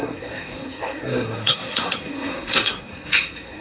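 A metal ladle clinking against a glass bowl as it is set down into it: several sharp clinks in the second half, the loudest coming as a quick pair.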